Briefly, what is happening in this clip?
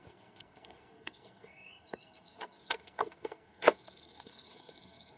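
Small clicks, taps and rattles of plastic pressure-washer parts being handled and fitted together by hand.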